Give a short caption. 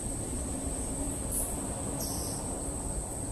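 Steady high-pitched insect trilling.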